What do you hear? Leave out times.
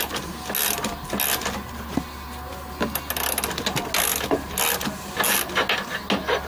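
Ratchet wrench clicking in short, repeated bursts while a Torx bolt on a Jeep TJ seat mount is backed out.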